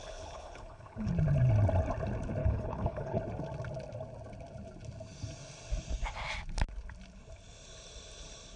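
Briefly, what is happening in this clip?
Scuba diver breathing through a regulator underwater: a hiss on each inhale.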